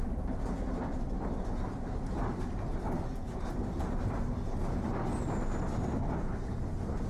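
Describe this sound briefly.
Cabin noise of a SOR EBN 9.5 electric bus on the move: a loud, steady rumble with rattling of the body and fittings as the bus rolls over cobblestone paving.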